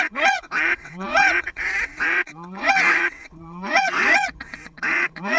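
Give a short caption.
Geese honking over a steady chorus of a calling flock.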